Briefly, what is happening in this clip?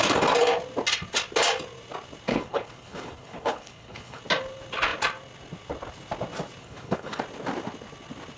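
Irregular knocks, clicks and clatter of stage lighting gear being handled and mounted on a truss totem.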